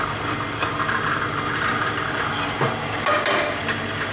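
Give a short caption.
Pillar drill running, drilling out a broken bolt in an engine mount bracket with a small bit, with a few sharp metallic knocks and a rising cutting hiss as the bit bites.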